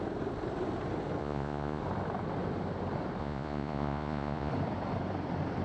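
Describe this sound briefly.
CH-53E Super Stallion heavy-lift helicopter flying low past, its rotor and turbine noise loud and steady, starting abruptly a moment in.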